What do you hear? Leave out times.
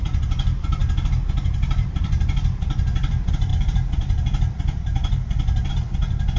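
Pontiac 400 V8 in a 1986 Firebird idling extremely rough through its dual exhaust, with a choppy, uneven lope that sounds like a big cam although the engine is not cammed. The owner guesses the fuel pump or fuel filter is starting to fail.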